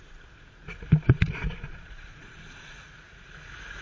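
Water splashing and slapping hard against a boat's hull, a quick cluster of four or so heavy hits about a second in, over steady wind and sea noise.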